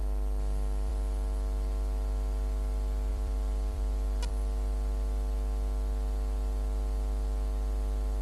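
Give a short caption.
Steady electrical mains hum from the chamber's microphone and recording system.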